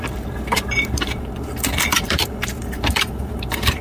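A knife scraping scales off a bluegill on a plastic cutting board: irregular scratchy clicks and rasps, bunched in a quick run about two seconds in and again just after three seconds.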